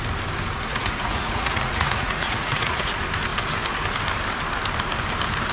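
HO-scale model trains running on sectional track: a steady rushing hiss of wheels on the rails with rapid fine clicking over the rail joints, growing louder about half a second in as the trains come close.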